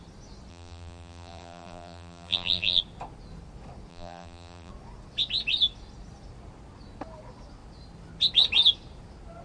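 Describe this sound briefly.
Red-whiskered bulbul singing.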